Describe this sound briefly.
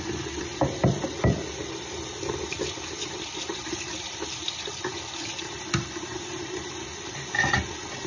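Tap running steadily into a sink, with a few sharp knocks and clicks over it.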